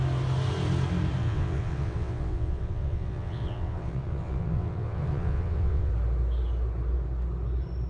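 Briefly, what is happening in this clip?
Steady low rumble of background noise, with a few short, faint, high squeaks scattered through it.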